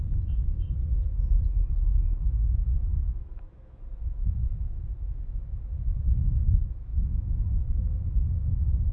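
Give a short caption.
Wind buffeting the microphone.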